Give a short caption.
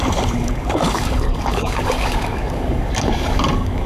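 Water sloshing and lapping against the hull of a small fiberglass boat over a steady low rumble, with scattered knocks and clicks.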